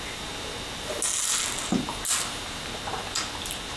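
A sip from a wine glass: a short breathy hiss about a second in, then a light knock a moment later as the glass is set down on the cloth-covered table, with a small click near the end.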